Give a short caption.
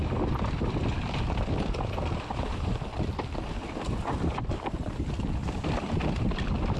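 Wind buffeting an action camera's microphone over the rumble and rattle of an enduro mountain bike riding down a rough dirt trail.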